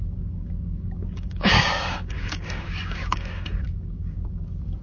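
A man's heavy gasping breath, loudest about two seconds in, with a few weaker breaths after it: an angler out of breath from a long fight with a fish on a bent rod. A steady low rumble runs underneath, with scattered light clicks.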